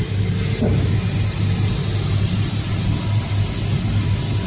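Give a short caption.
GNUTTI G359 transfer machining center cutting metal parts: a steady machine hum with a hiss over it, broken by three short, sharp knocks.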